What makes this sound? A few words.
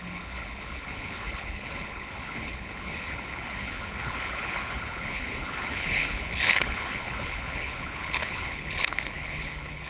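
jet ski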